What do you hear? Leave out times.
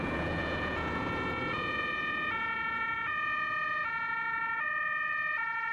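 Two-tone German emergency siren (Martinshorn) of a Mercedes-Benz Vito emergency doctor's car on an emergency run, alternating evenly between a high and a low tone and growing louder as it approaches.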